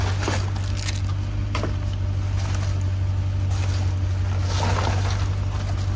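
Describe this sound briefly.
Steady low mechanical hum throughout, with a few sharp clicks and rustles of items being handled in a dumpster.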